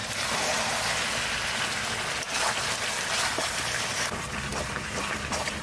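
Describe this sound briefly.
Chicken and potato curry sizzling in a metal karahi: a steady hiss as the juices released from the meat cook off, with a few clicks and scrapes of a metal spatula stirring it.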